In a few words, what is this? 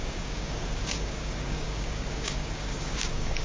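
clicks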